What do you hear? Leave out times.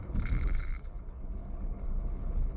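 Low road and engine rumble of a car driving in traffic, picked up inside the cabin by a windshield-mounted dash camera's microphone.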